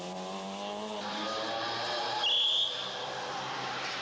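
A rally car's engine at full throttle, its note rising, then changing about a second in. A short high squeal comes about halfway through, typical of tyres scrubbing through a corner.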